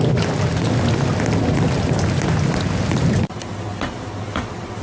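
Rain falling, with scattered sharp drops; about three and a half seconds in it cuts off abruptly to quieter, sparser dripping.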